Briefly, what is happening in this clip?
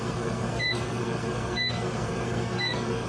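Air fryer control panel beeping as its buttons are pressed.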